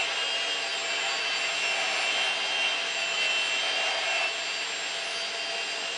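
Small belt sander running steadily while a metal extension nut is held against the belt and ground down. The sound drops a little about four and a half seconds in.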